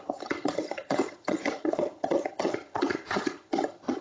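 A plastic food tub being tapped and shaken, about five quick taps a second, as chopped leeks are knocked out of it into a slow cooker pot.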